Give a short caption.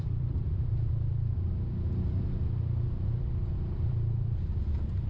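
Polaris RZR side-by-side engine running steadily as it drives along a dirt trail.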